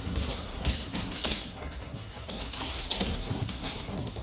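Pit bulls running and play-chasing across a hardwood floor: many quick claw clicks, scrabbling and light knocks.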